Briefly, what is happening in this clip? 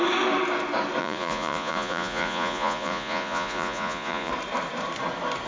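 O scale model steam locomotives running on the layout track.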